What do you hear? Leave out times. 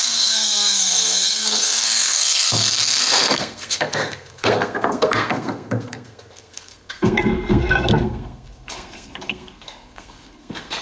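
Abrasive cut-off saw cutting through steel tubing, its motor pitch dipping as the wheel bites.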